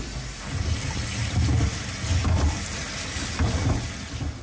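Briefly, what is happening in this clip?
Kitchen tap running into a steel sink, with splashing and sloshing as food is rinsed in water.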